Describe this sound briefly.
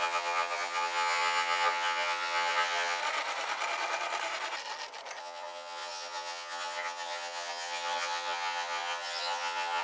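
1:24 scale model tram running on the garden track, its wheels and drive making a steady rough rolling rattle on the rails.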